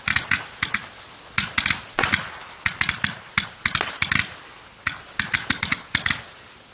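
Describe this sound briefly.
Bubble Blaster Roman candle firing shot after shot.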